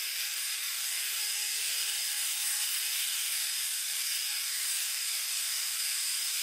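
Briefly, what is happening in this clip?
Boat hoist's motor running as it lowers a boat, a faint steady whir with a high whine held on one pitch.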